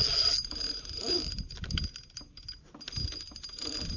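Spinning reel working under the heavy pull of a hooked sturgeon: a thin high whine that stops and starts, with light clicks, over low rumbles.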